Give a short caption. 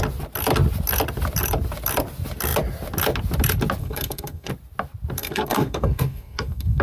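Hand ratchet clicking in short runs as a bolt holding the snowmobile's plastic console is tightened.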